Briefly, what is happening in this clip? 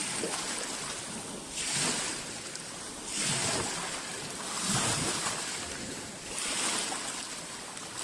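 Small lake waves lapping and breaking over a rocky shore.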